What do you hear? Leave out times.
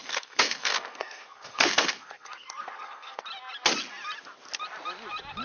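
Flock of wild geese honking, many overlapping calls.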